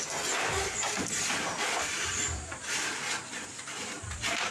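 Irregular knocks and clatter of bamboo poles being handled and fitted into a bamboo wall. The loudest knock comes about four and a half seconds in.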